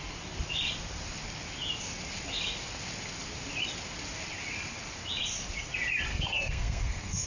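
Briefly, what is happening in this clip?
Small birds chirping in short calls scattered irregularly over faint outdoor background noise.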